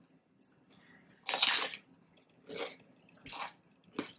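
Crunching bites of tortilla chips being chewed: one loud crunch about one and a half seconds in, then a few softer crunches and a click.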